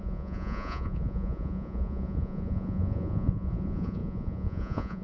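Car engine and vehicle rumble heard from inside a car's cabin, with a short hissing noise about half a second in. The sound cuts off abruptly just before the end.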